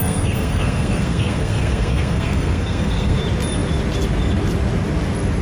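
Steady low street-traffic rumble, with a bird giving a quick run of short falling chirps, about three a second, followed by a few short higher notes.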